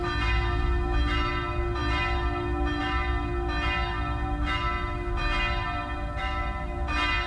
St. Marys Church Bells, Tartu, Estonia